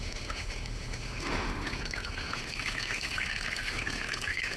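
Kerosene faintly trickling and dripping from the drain of a motorcycle's frame oil tank into a paper-filtered funnel over a plastic tub, growing a little more present about halfway through.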